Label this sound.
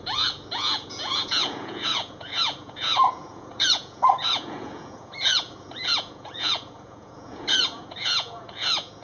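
cuckoo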